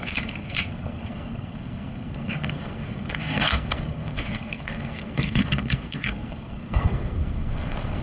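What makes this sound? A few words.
toy car track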